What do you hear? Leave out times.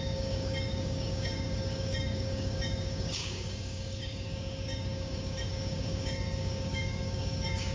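Amtrak GE Genesis P42 diesel locomotive's engine running with a steady low drone as it pulls slowly out along the platform.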